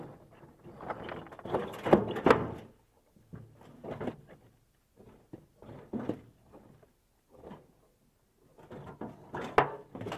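Large rough stones grinding and knocking against one another and against a metal wheelbarrow as they are shifted by hand. The sound comes in irregular scraping bouts with a few sharp clacks, loudest about two seconds in and again about nine and a half seconds in.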